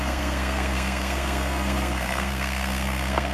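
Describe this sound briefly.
Diesel engines of a Bobcat S130 skid-steer loader and a JCB backhoe loader running as the machines work.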